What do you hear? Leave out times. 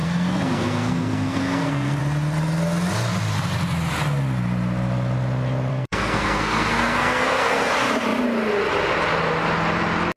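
Several sports cars, one after another, accelerating hard away, their engine notes rising and dropping in pitch with each gear change. The sound switches abruptly a few times as one car gives way to the next.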